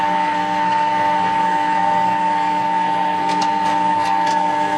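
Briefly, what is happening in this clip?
SAFO DZJB 250 long belt sander running after start-up.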